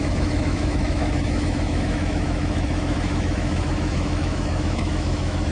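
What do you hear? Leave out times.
Steady hiss of a fire hose's water jet over a burning building.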